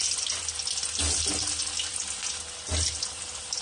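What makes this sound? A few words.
frying food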